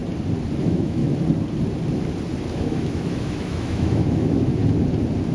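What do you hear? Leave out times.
Thunder rumbling continuously over steady rain.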